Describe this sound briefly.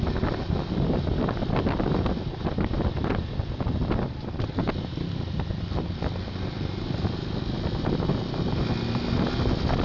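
Wind buffeting the microphone of a motorcycle-mounted camera, with engine and road noise beneath, while riding at highway speed.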